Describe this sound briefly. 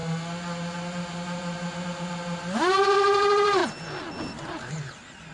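iFlight Titan DC5 FPV quadcopter's brushless motors and propellers whining under changing throttle.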